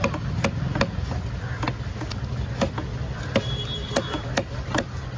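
Large knife chopping a parrotfish into pieces on a wooden chopping block: quick, fairly regular strikes about two to three a second, over a steady low hum.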